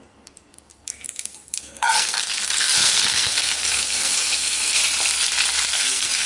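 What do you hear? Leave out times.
Mustard seeds and curry leaves hitting hot oil in a kadhai for a tadka.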